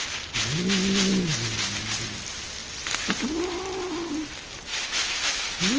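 An angry domestic cat gives three low, drawn-out yowls, each about a second long, rising and falling in pitch. Between and under them comes the crackle of plastic sheeting.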